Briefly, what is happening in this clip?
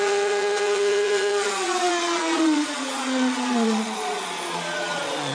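Table-mounted router running at full speed with a steady high whine while a keyhole bit cuts a slot in a plywood board.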